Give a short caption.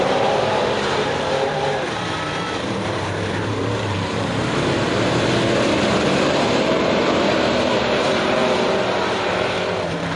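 A pack of crate-engine V8 dirt modified race cars running hard on a dirt oval.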